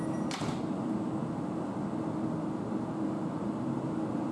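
Steady low hum of a Class 450 Desiro electric multiple unit standing at the platform with its onboard equipment running, with a faint held tone in it. A single sharp click about half a second in.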